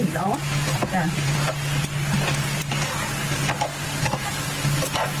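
Thin noodles sizzling in a hot nonstick pan as they are tossed and stirred with metal tongs and a spatula, with scattered clicks of the utensils against the pan, over a steady low hum.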